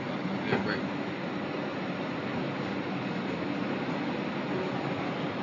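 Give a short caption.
New York subway train running along the elevated track, a steady rumble heard from inside the car.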